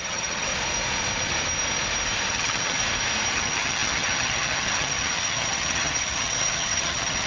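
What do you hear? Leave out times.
High-speed jetfoil ferry passing close by.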